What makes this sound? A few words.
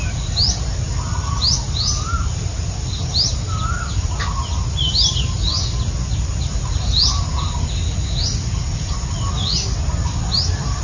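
bird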